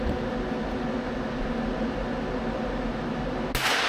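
A steady mechanical hum, then near the end a submachine gun fires two shots about half a second apart, each a sharp crack that rings on in the enclosed range. The gun then stops firing; a moment later it is called jammed again.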